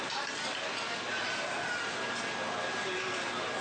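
Café dining-room noise: a steady hiss with a few short clinks of cutlery and dishes, and a fork on a china plate.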